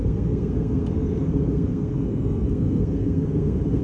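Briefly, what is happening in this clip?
Steady low rumble of an airliner's cabin in flight, the noise of the engines and the air rushing past the fuselage, heard from inside the cabin.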